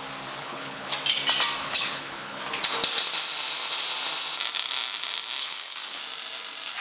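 Lincoln Electric Power MIG 210 MP welder running a MIG weld on a 1x2 steel stretcher tube, a steady crackling hiss starting about two and a half seconds in. Before it come a few light metal clinks as the tube is set in place.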